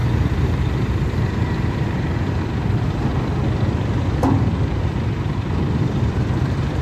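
Mobile crane's diesel engine running steadily while the crane hoists a heavy load, with a single short knock about halfway through.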